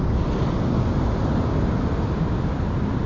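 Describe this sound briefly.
Heavy surf breaking and washing up a sandy beach, a steady roar of wave noise.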